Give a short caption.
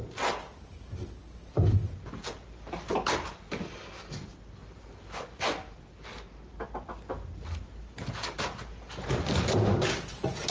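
Scattered sharp clicks and soft knocks and thumps while a hen is clicker-trained on a sheet-covered table: the snap of a handheld training clicker a few times, with bumps from the hen being handled and set down and a plastic treat cup moved about.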